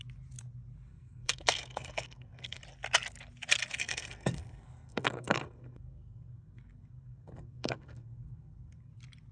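Metal clicks and clinks as a Mossberg Brownie four-barrel .22 LR pistol is handled and opened and small brass .22 cartridges are picked up and loaded, in a handful of short clusters over a steady low hum.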